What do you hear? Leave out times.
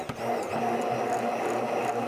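Stick blender running in a glass beaker of thick, creamy hair conditioner, blending in the preservative and whipping air into the cream.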